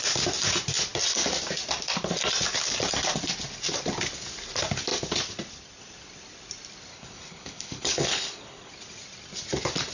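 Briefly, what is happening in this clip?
Kitten's paws and claws tapping, scrabbling and skidding on a wooden parquet floor as it pounces and chases.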